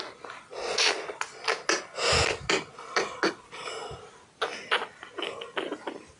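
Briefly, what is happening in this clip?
A string of irregular soft clicks and crunches close to the microphone.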